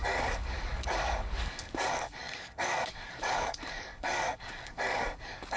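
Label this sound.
breathing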